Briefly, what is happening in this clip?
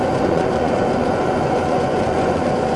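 Detroit Diesel Series 60 EGR diesel engine of an MCI D4500 coach running steadily at constant speed, a loud, even hum with no rise or fall in pitch.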